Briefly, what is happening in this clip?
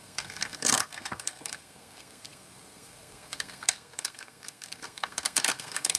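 LEGO plastic flat tiles clicking and tapping as they are pressed down onto the studs, in two spells of quick clicks.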